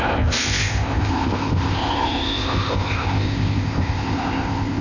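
Heavy diesel engine of a six-wheeled off-road trial truck running as it crawls over a dirt mound: a steady low rumble. There is a brief hiss about half a second in.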